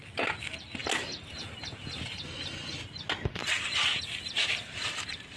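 Sharp clicks and knocks of a masonry drill bit being pushed and locked into the chuck of a corded rotary hammer, two loud clicks about half a second and half a second in, then several lighter knocks as the tool is handled. The hammer itself is not running.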